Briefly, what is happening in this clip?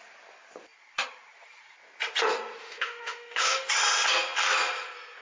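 A drill bit boring into a steel ring clamp.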